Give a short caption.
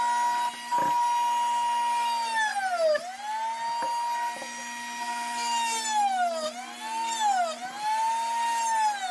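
Dremel rotary tool on a flex shaft running with a carving burr, a steady high-pitched whine.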